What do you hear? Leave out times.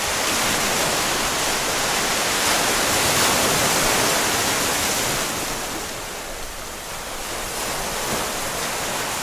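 Ocean surf breaking and washing over a rocky shoreline, rising and falling in three slow surges.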